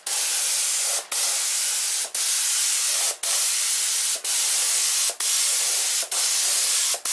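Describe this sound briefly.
Compressed-air gravity-feed spray gun laying on a coat of red base coat.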